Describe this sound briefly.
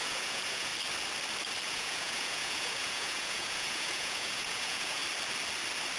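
Shallow creek water running steadily, an even rushing hiss with no rhythm.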